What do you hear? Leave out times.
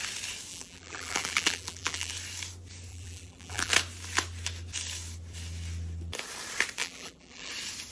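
Dry floral foam crushed and crumbled in the hands: a run of crisp, gritty crunches and crackles, one squeeze after another with short pauses between.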